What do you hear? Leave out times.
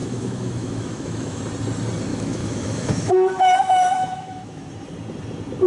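SNCF X 2800 diesel railcar running into a station and passing close by, its engine and running gear growing louder as it comes alongside.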